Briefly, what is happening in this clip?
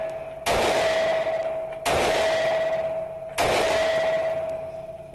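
A competitor's firearm shooting at close range: loud, clipped shots, each with a short echo.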